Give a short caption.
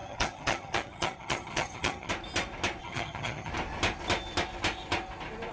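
45 kg Hercules spring-type mechanical power hammer running.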